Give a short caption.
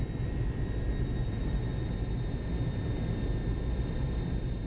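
Ilyushin Il-76's four turbofan engines running steadily during a low pass over the runway, a deep rumble under a high engine whine.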